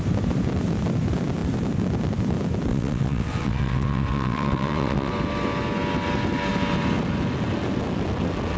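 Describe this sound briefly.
Mercury 240 hp V6 engine of a 2002 Sea-Doo Islandia jet-drive deck boat, pulling hard at high throttle after a fast run-up.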